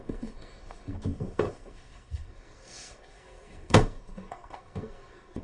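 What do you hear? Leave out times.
Hands handling a metal trading-card tin and the cardboard card boxes inside it.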